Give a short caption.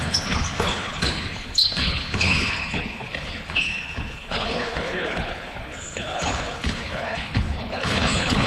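Basketballs bouncing and being dribbled on a hardwood gym floor, with the indistinct voices and calls of players.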